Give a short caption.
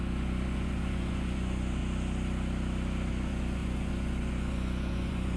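Portable gasoline fire pump engine running steadily, with the hiss of a high-volume water jet spraying from the hose nozzle.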